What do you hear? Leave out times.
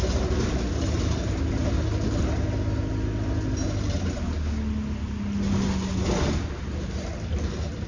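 Cabin noise of a single-deck bus on the move: a steady low engine and drivetrain rumble, with a pitched whine that rises and falls several times as the bus speeds up and slows.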